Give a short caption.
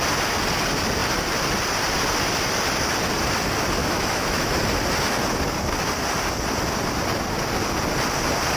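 Steady rush of wind and road noise from a 2006 Porsche Cayman S driving at about 45–55 mph, with wind buffeting the microphone.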